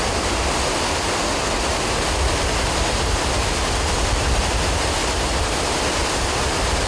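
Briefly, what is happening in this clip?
A muddy river in flood rushing past at high speed, a steady loud rush of fast water carrying debris.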